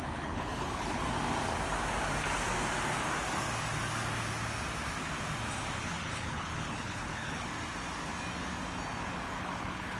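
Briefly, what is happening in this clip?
Road traffic on a city street: a steady rush of cars and engines.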